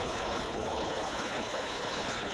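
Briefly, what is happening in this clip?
Turbine-powered scale model F-15 jet flying by: a steady rushing jet roar whose tone sweeps up and down as the aircraft moves across the sky.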